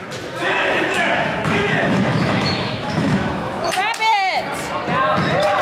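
Basketball bouncing on a hardwood gym floor during play, with voices and shouts from the crowd and bench echoing in the large hall.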